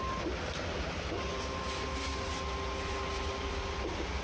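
Paint tinting machine running, with a click near the start and a steady whine for nearly three seconds from about a second in.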